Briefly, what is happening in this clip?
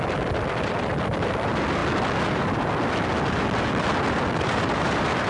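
Steady, loud wind rushing over the microphone of a camera on a moving motorcycle, mixed with the running noise of the motorcycle riding along the track.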